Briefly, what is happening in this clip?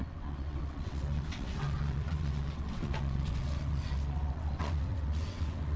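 Meat cleaver chopping pork on a cutting board.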